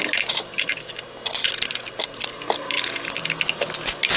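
Light clicks and taps of a metal guitar-pedal enclosure and its back plate being handled and fitted together, with a couple of louder knocks near the end.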